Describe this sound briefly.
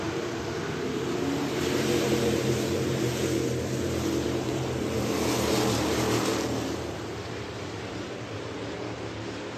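A pack of Thunder Bomber stock cars racing, their engines running hard.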